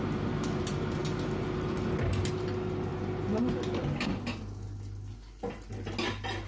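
Moulinex Easy Fry Classic air fryer running with a steady hum, with a sharp knock about two seconds in. The hum cuts off a little under four seconds in as the basket drawer is pulled out, followed by clunks and clicks from the drawer and basket.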